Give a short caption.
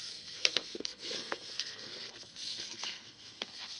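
Heavy cardstock being folded along its score lines and burnished flat: soft papery rubbing with scattered light taps and clicks.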